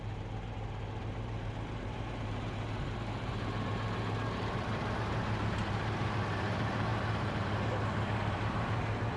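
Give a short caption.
John Deere 8330 tractor's six-cylinder diesel engine running steadily under load while pulling a seed drill, a continuous low drone.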